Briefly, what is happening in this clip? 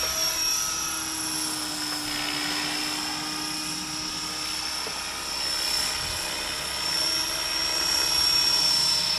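Align T-Rex 500 electric RC helicopter in flight: the steady high whine of its brushless motor and gearing over the rotor noise, its pitch wavering as it manoeuvres.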